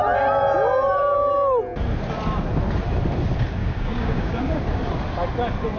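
A group of people whooping and cheering, several voices in long held calls, which cuts off suddenly about two seconds in. Then a steady rushing noise of wind on the microphone and inline skate wheels rolling on asphalt, with faint voices.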